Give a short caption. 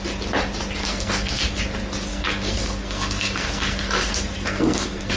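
Glue-and-beer slime being kneaded and stretched by hand, giving quiet, irregular sticky squelches and small pops, with a faint steady hum underneath.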